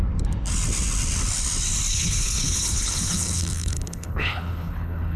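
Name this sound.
fishing reel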